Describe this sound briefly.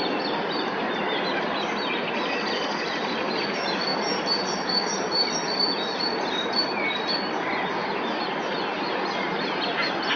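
Early-morning lakeside birdsong: many small birds chirping and singing over a steady background hiss.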